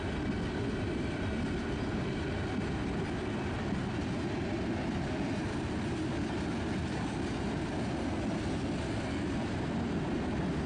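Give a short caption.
Freight cars of a Norfolk Southern train, tank cars and boxcars, rolling steadily past: a loud, continuous rumble and clatter of steel wheels on the rail. A faint thin wheel squeal rides over it.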